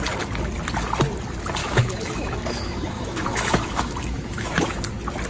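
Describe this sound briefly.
Pool water lapping and splashing lightly as a young child paddles through it.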